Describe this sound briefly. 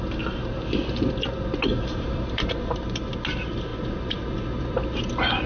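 Small clicks and light knocks of things being handled in a cramped, quiet space.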